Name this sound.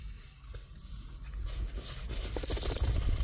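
rustling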